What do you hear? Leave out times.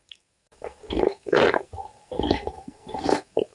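Close-miked eating sounds: a wooden spoon scraping and tapping a ceramic dish, and wet chewing of spicy tteokbokki sauce, in short bursts with quiet pauses between.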